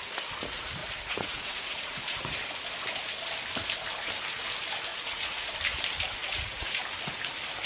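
Waterfall splashing onto rock ledges: a steady hiss of falling water dotted with scattered drips and spatters.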